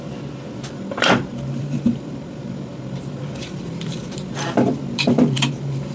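Handling clicks and light knocks from a hair clipper's plastic housing and small metal parts during reassembly: one sharp click about a second in, a few smaller clicks a little past halfway, and another sharp click near the end, over a faint steady hum.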